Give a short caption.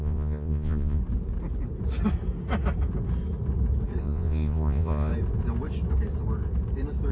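Steady low road and tyre rumble inside the cabin of a 2018 Tesla Model 3 electric car driving along a multi-lane road.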